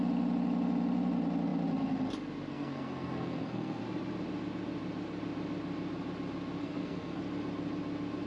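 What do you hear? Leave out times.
Audi R8 V10 performance's 5.2-litre V10 idling steadily at a raised cold-start idle.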